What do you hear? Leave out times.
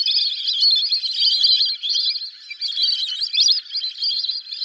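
Fulvous whistling ducks calling: many high, squeaky whistles overlapping in a near-continuous chatter.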